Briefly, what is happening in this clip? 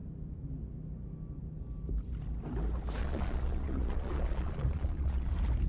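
Surfski being paddled hard.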